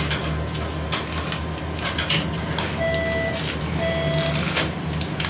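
Bank ATM sounding two half-second beeps about a second apart, its prompt to take back the returned card. A few sharp clicks of button presses and handling come before, over a steady low machine hum.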